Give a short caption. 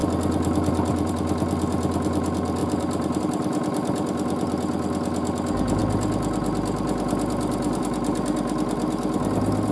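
Domestic sewing machine running steadily during free-motion quilting, its needle stitching in a rapid, even rhythm.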